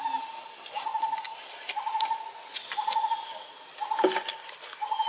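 An animal call in the background: one trilled, mid-pitched note repeated steadily about once a second. A few sharp clicks and a louder brief sound about four seconds in.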